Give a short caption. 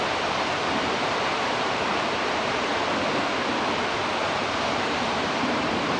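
Steady rushing of a mountain river in a gorge, an even, unbroken sound of fast water.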